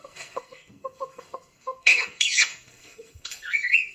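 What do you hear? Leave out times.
Indian ringneck parakeet calling.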